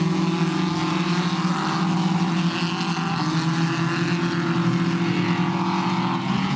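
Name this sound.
race car engines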